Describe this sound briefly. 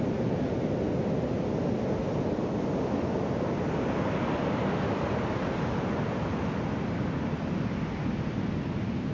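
Heavy surf breaking on the shore.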